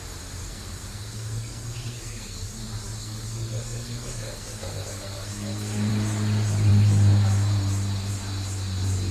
Sanzhi, New Taipei City - Traffic noise
桃園縣 (Taoyuan County), 中華民國